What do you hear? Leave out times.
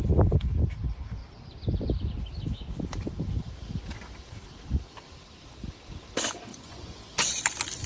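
Water running from a Kärcher multifunction garden-hose spray gun.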